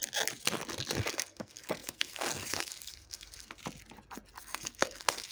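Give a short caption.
Clear plastic shrink wrap being torn and peeled off a smartphone's cardboard retail box, crinkling and crackling with many small sharp snaps.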